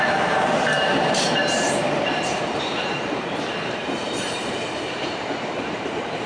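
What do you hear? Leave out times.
Amtrak passenger train led by an AEM7 electric locomotive rolling into the station and past at slowing speed: a steady rumble of wheels on rail, loudest as the locomotive goes by, with scattered clicks over rail joints and thin squeals at times.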